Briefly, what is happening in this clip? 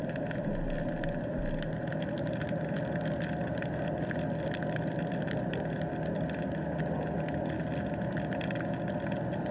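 Steady motor hum heard underwater, a low drone with a higher steady whine over a hiss.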